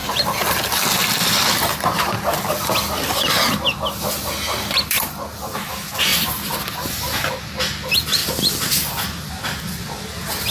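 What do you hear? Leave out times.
Newly hatched chicks peeping.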